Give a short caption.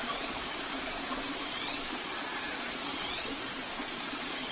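Steady hiss of a shallow stream running over rocks.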